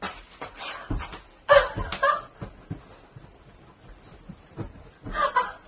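A woman laughing in short bursts, with faint knocks and shuffling as a large dog climbs onto the sofa and into her lap.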